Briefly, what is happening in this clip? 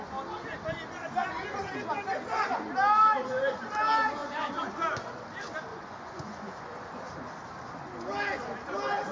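Football players and spectators calling and shouting across the pitch over a babble of distant voices.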